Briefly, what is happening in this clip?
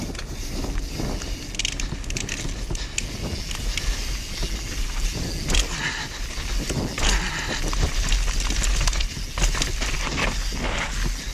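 YT Capra enduro mountain bike descending a rocky dirt trail at speed: tyres crunching over dirt and rocks, with frequent knocks and rattles from the bike, under a steady rumble of wind on the camera's microphone.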